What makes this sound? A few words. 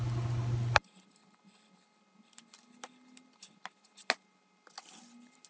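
room tone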